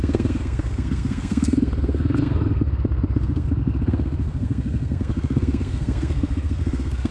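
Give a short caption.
Trail motorcycle engine running under way.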